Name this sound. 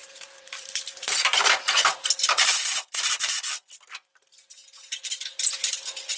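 hand tools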